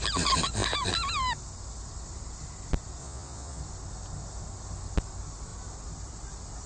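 A person's brief high, wavering vocal squeal for under two seconds, then the steady chirring of crickets, broken by two sharp clicks.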